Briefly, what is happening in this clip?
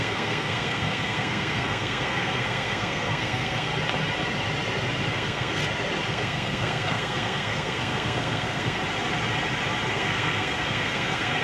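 Steady low engine rumble heard from inside a vehicle's cabin.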